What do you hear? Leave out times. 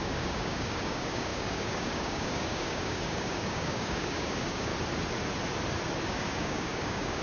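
A waterfall in flood, swollen brown river water pouring over rock ledges into a churning gorge, making a steady, even rush of water.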